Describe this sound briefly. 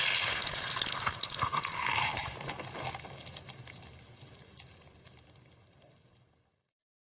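Peeled pink citrus fruit squeezed in a bare fist: wet squelching and crackling of the pulp with juice running out.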